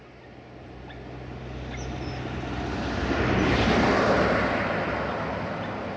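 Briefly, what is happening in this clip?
Outdoor ambience with small scattered bird chirps.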